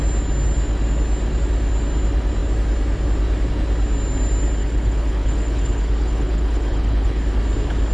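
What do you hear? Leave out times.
Heavy diesel engines of a CAT AP655F asphalt paver and a dump truck running steadily while the raised dump box feeds asphalt into the paver, a loud, even, low rumble.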